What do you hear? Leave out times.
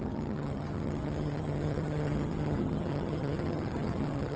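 Tractor-drawn potato harvester at work in wet soil.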